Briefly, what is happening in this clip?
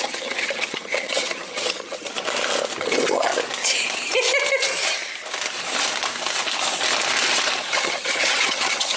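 Paper food wrapping being torn open and unfolded by hand, with continuous crinkling and rustling.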